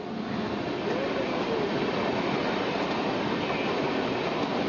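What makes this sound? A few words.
train horn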